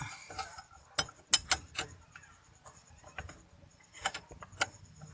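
Scattered sharp metallic clicks and taps of a box-end wrench against a disc brake caliper as it is fitted onto the bleeder screw, the loudest about one and a half seconds in.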